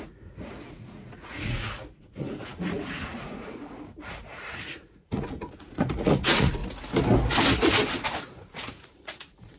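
STP BlackTon sound-deadening sheet being pressed and rubbed flat against a car's body panel, in irregular rubbing strokes that are strongest from about five and a half to eight and a half seconds in.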